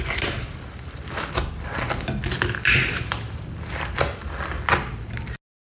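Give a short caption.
Slime mixed with foam beads and sprinkles being squished and kneaded by hand: irregular sharp pops and squelches with crinkly crunching between them.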